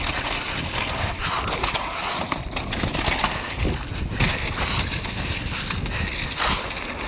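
Mountain bike riding fast down a wet, leaf-covered dirt trail, heard from a camera on the rider: a steady rumble of tyres and wind with frequent rattles and clicks from the bike over bumps.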